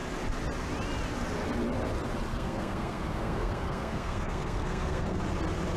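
Wind buffeting the microphone over a steady outdoor wash of noise, heaviest in the low end.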